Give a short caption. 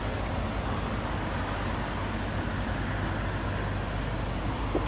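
Jet airliner engines, a rumble that grows steadily louder.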